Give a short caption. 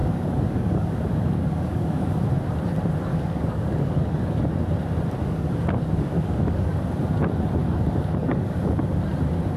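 Steady drone of a ship's engine under way, with strong wind blowing across the microphone and the rush of a rough sea against the hull.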